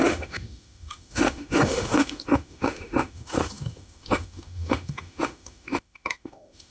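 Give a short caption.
Close-miked mukbang eating: a person chewing and biting, with irregular crunchy bites.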